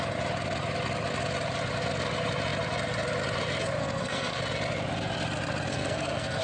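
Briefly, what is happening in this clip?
Engine of a homemade circular sawmill running steadily, its blade cutting through a mahogany log.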